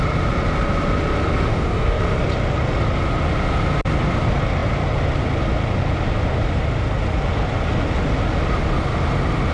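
Motorcycle riding at steady cruising speed: engine running evenly under wind rushing over a helmet-mounted microphone. The sound cuts out for a moment about four seconds in.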